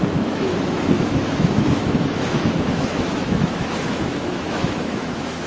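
Wind buffeting the microphone and water rushing and splashing against the hull of a rigid inflatable motorboat under way at speed, a dense gusty noise that eases slightly near the end.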